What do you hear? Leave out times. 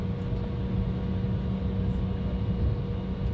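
Steady engine and cabin noise inside an airliner taxiing on the ground: an even drone with a low hum and fainter steady whines above it.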